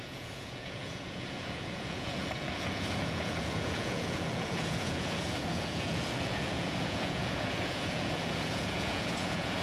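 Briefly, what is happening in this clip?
Electroputere 060-DA (LDE2100) diesel-electric locomotive with a freight train approaching, its Sulzer diesel engine growing steadily louder as it nears.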